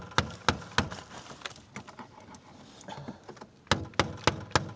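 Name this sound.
hammering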